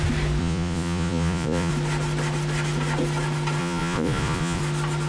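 A cloth rubbing faintly over the UV-yellowed plastic lid of a WEGA C700SH cassette deck, with a few light knocks, over a steady low electrical hum.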